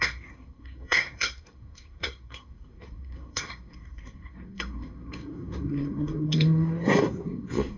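Metal spoon clinking sharply against a porcelain soup bowl several times while scooping dumpling soup. Then, over the last few seconds, a man's low, drawn-out hum as he takes a spoonful to his mouth.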